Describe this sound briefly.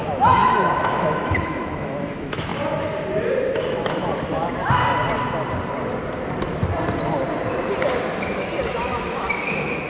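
Wheelchair badminton rally on a wooden gym floor: sharp racquet strikes on the shuttlecock and squeals of wheelchair tyres on the floor.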